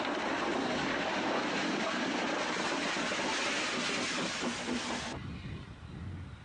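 Hunslet 0-6-0 saddle tank steam locomotive passing close by, with loud steam hiss from its open cylinder drain cocks. The hiss cuts off abruptly about five seconds in, leaving a much quieter low rumble.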